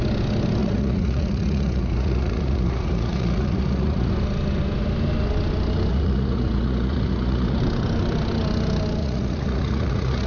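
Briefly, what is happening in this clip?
Off-road vehicle engine running steadily at trail-cruising speed, a continuous drone with a low rumble underneath.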